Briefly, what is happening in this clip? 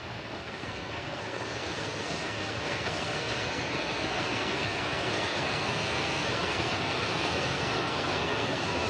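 Two steam locomotives double-heading a heavy freight train, their exhausts working hard.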